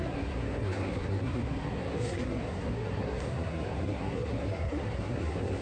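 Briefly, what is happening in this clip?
Steady low rumble of city background noise with a constant faint hum, broken by a few light clicks.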